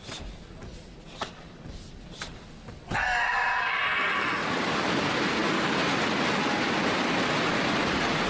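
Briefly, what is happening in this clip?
Sharp snaps of a karate gi with the kata's strikes and stamps.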